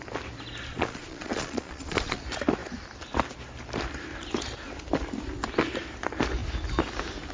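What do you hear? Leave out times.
Footsteps of a hiker walking along a dirt forest trail at a steady pace, with many short, irregular crunches and clicks.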